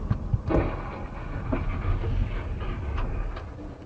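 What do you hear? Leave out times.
Car running with a steady low road rumble.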